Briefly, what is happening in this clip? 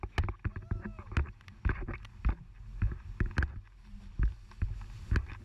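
Yamaha WaveRunner jet ski running fast over choppy sea: a steady low rumble with many sharp, irregular knocks and splashes as the hull hops and slaps over the waves.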